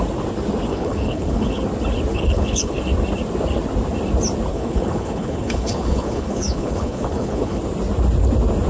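Open-air rural ambience: a low rumble of light wind on the microphone, with a few short bird chirps and a brief run of quick high notes scattered through it.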